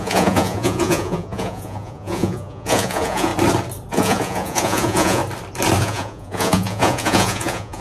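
Plastic grocery packets crinkling and rustling as they are pushed into a clear plastic storage container, with irregular clicks and knocks from the container.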